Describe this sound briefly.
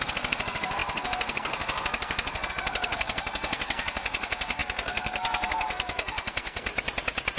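Tractor diesel engines pulling hard against each other at full throttle, including the Eicher 241's single-cylinder diesel, in a rapid, steady chugging exhaust beat.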